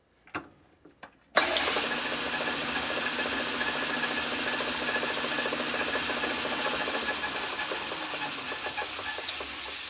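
A small metal lathe runs while a tool takes a light finishing cut on a brass boss held in a four-jaw chuck, turning it down to a quarter inch. After a couple of clicks, the lathe starts abruptly, runs steadily for about nine seconds, then stops suddenly.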